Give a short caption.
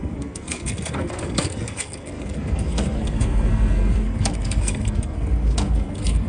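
Road traffic resuming over a level crossing: a car drives across the rails, its engine and tyres rumbling low.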